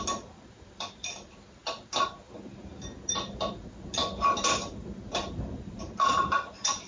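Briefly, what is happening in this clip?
Irregular light clicks and ticks, a few of them sharper, from hands working at the top of a tall cardboard shipping box, over a faint steady hum.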